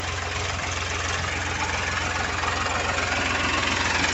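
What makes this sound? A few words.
tractor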